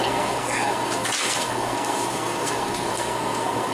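Steady fan-like hum of shop equipment running, with a brief noise about one and a half seconds in.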